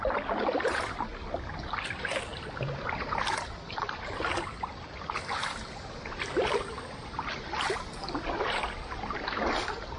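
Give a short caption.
Kayak paddling: carbon paddle blades dip into the lake water on alternate sides in steady cruising strokes.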